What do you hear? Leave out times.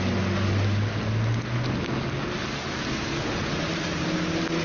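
Supercar engines running at low revs as the cars roll past one after another, tyres hissing through standing water under a steady wash of rain.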